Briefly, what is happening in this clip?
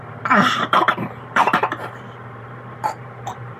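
A person coughing and gagging after swallowing a raw egg.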